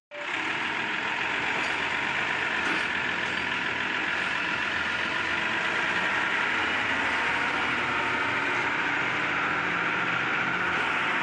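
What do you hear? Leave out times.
Mercedes-Benz 911 truck's diesel engine running steadily.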